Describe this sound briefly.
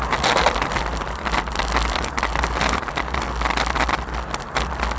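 Wind rushing over the microphone of a bicycle-mounted action camera.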